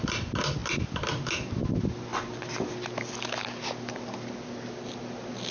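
A 1988 Encon Casanova ceiling fan running with a steady low motor hum. A run of clicks and low thumps sits over it for the first four seconds, the sharpest click a little after three and a half seconds in, then the hum goes on alone.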